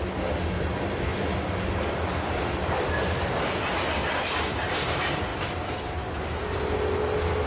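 Loaded limestone hopper cars of a freight train rolling past: a steady rumble with wheels clacking over rail joints. A faint wheel squeal comes in about six and a half seconds in.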